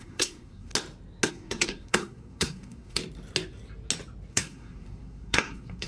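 Blacksmith's hand hammer striking a plough-disc steel knife blank held in tongs on a steel anvil: sharp metal-on-metal clangs with a short ring, about two blows a second, with a brief pause near the end.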